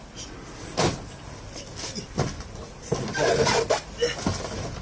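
Knocks and scuffs of a person climbing into a large hard-plastic car roof box (Thule Motion XT XXL): a sharp knock about a second in, a second knock a little later, then a scraping rustle as he slides inside.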